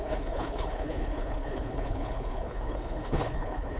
vacuuming the ferrys smoking salon
On the ferry Rødby - Puttgarden there is a smoking salon on board, with easy chairs to stretch out and look at the blue horizon, puffing blue clouds into your neighbours face, deodorized and fitted with puff-and-horizon blue carpeting. this is what this recording is about.
Schleswig-Holstein, Deutschland